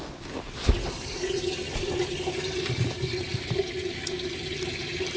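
Bass boat livewell pump running, water splashing and pouring into the livewell with a steady motor hum that comes on about a second in, after a sharp knock.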